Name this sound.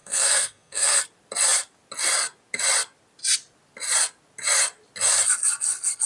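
hand filing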